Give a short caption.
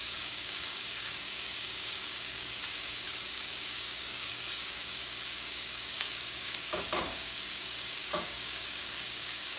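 Shrimp sizzling steadily in two stainless-steel skillets on a gas stove.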